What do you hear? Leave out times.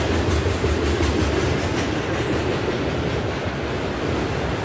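Double-stack intermodal container train rolling past: a steady rumble and clatter of steel wheels on rail from the well cars, with a few brief high squeals from the wheels.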